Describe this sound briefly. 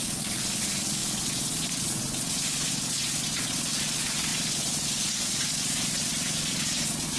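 A stream of water pouring onto a wet concrete floor and splashing in an uneven, steady spattering hiss, as the crocodile pen is hosed down for cleaning. A steady low hum runs underneath.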